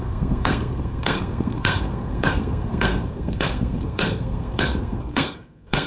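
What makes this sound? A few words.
hammer on anvil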